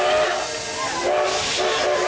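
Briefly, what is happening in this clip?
Steam locomotive whistle blowing several steady tones at once over a loud hiss of escaping steam.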